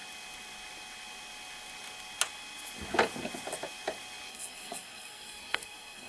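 Scattered light clicks and knocks of a small disc with a steel hex nut being handled against the jaws of a steel bench vise. There is a single click, then a cluster of small clicks about three seconds in, and another short clatter near the end.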